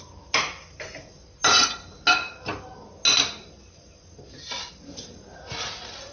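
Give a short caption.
Steel slotted spoon clinking and scraping against an aluminium kadai while stirring cashews frying in oil: a string of irregular sharp clinks.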